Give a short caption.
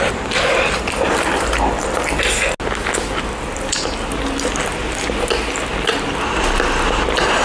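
A person biting and chewing steamed momo dumplings, with many short mouth clicks throughout.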